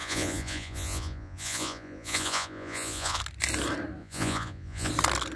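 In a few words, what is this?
spray can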